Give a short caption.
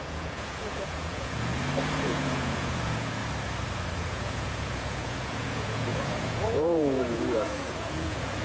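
A Land Rover Defender's engine working in low gear through a rocky creek crossing.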